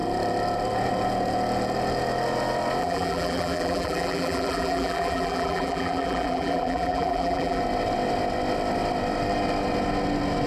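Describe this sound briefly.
Race car engine heard on board at speed on a track, its pitch climbing under acceleration and dropping sharply several times as the driver lifts, brakes and shifts.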